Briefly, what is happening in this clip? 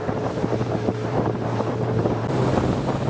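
A RIB's outboard motor running under way: a steady drone whose pitch shifts a few times as the throttle changes.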